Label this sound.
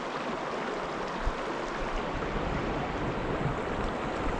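rushing noise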